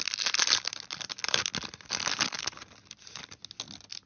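Foil wrapper of a trading-card pack being torn open and crinkled by hand, a dense crackling of many small snaps that dies away near the end as the cards come out.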